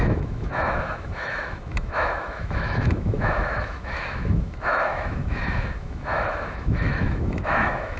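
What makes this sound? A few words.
breathing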